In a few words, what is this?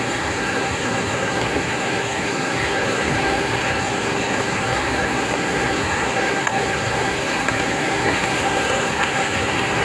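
winch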